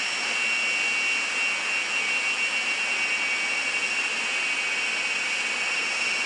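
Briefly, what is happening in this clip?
Twin Rolls-Royce Bristol Viper jet engines of the Aftershock jet fire truck running steadily, a constant rushing roar with a high whine.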